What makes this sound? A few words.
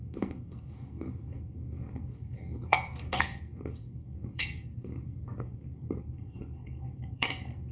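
peanut can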